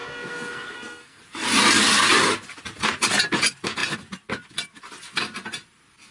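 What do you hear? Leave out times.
Steel workshop work: several separate scraping bursts like filing or grinding on steel.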